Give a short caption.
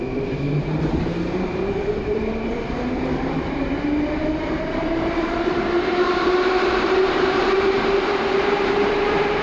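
Vintage Moscow metro car pulling away and accelerating.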